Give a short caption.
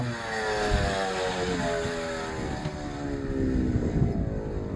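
Engine and road or wind noise inside a moving car.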